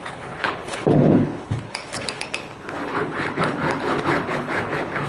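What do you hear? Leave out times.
Bench handling sounds of wrapping work.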